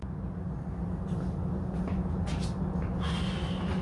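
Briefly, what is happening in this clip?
Hand wet sanding of a fiberglass Corvette hood with sandpaper, smoothing the glaze before filler primer.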